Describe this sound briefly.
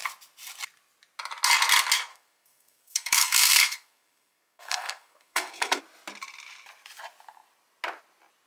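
Plastic bag clips, metal clips and other small items clattering and clicking as they are handled and dropped into clear acrylic organizer boxes: a quick run of rattles with several sharp clicks.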